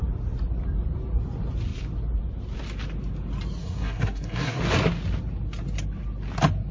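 Sandstorm wind buffeting a car, heard from inside it: a steady low rumble with gusts of rushing hiss every second or so, the strongest about four and a half seconds in.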